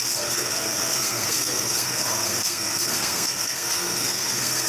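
Fried rice sizzling on a steel teppanyaki griddle in a steady high hiss, with scattered light clicks and scrapes of metal spatulas chopping and turning it on the plate.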